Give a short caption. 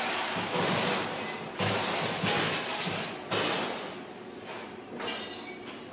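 Ceramic floor tile cracking and clattering as a floor scraper machine's blade breaks it off a concrete slab: a rapid, irregular string of sharp cracks, clinks and knocks over a steady background noise.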